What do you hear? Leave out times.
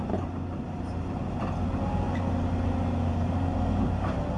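Volvo EC210B crawler excavator's six-cylinder diesel engine running under load while digging, its note rising and falling as the hydraulics work. Scattered clanks and knocks of the bucket against rock and soil come through.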